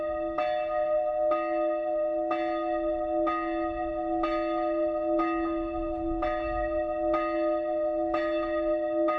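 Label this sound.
church bell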